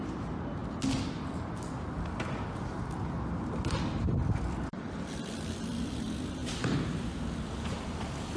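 BMX bike knocking and landing on concrete: a few separate sharp knocks and thuds, the loudest pair about halfway through, over a steady low hiss.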